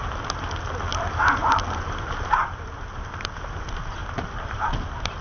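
Crackling, rustling noise with scattered clicks over a steady low rumble: wind and clothing rubbing on a body-worn camera's microphone, with a few brief muffled voices.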